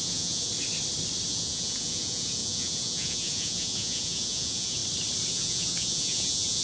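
A chorus of cicadas droning steadily and high in the trees, with a few faint taps in the middle.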